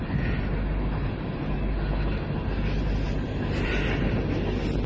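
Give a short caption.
Wind blowing across the microphone in a snowstorm, a steady loud rumble with an even low hum beneath it.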